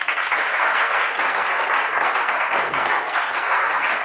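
Audience applauding with steady, dense clapping that starts suddenly right after a talk ends.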